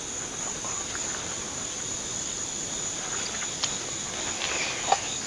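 Crickets trilling steadily in a high, even band, with a few faint clicks near the end.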